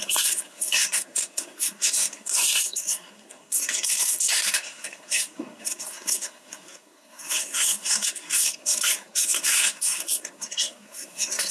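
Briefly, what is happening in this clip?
Plastic craft wire strands rustling and clicking against each other as hands work and pull knots in a bundle of wires.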